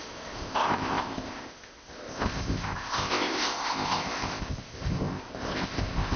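Skis sliding and turning through snow, a rushing, scraping hiss with wind buffeting the microphone. It grows louder about two seconds in.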